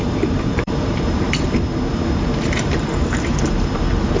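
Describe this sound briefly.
Close-miked mukbang eating: wet chewing and squishing mouth noises as a large burrito is bitten and chewed, over a steady hiss, with a few short clicks.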